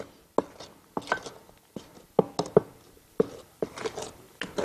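A wooden spoon knocking and scraping against glass and stainless steel mixing bowls as flour batter is turned out and folded. The knocks are short and irregular, about two or three a second, and some ring briefly.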